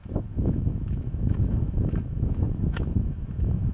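Footsteps on stone steps, a few sharp scuffs at irregular spacing, over a steady low rumble of wind buffeting the microphone.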